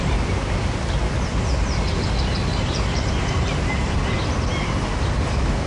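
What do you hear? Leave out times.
Small birds singing outdoors.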